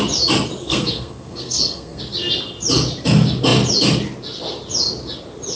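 Small birds chirping faintly: short, high, falling chirps, about two a second.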